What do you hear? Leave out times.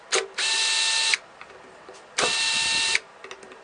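Power drill-driver with a hex bit, run in four short bursts with a steady motor whine, backing out the screws of the pump's end plate. A few light knocks come before the first burst.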